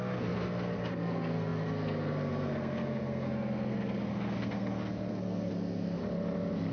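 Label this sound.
motorcycle engine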